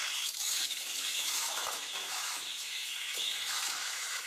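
Two Matchbox die-cast toy cars running fast down a plastic race track: a steady, high-pitched rattling hiss of small wheels on the track that eases off slightly near the end.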